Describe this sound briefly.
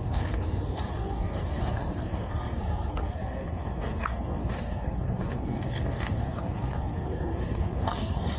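A steady high-pitched insect drone.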